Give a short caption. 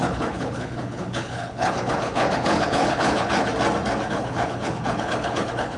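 A hand scraper rasps along the rusted steel glass channel of a Toyota Land Cruiser 80 series tailgate, scraping out flaking rust in quick repeated strokes.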